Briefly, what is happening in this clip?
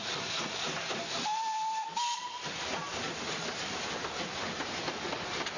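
M7 class 0-4-4 tank steam locomotive pulling away with its train: steady steam hiss and the running noise of the coaches rolling past.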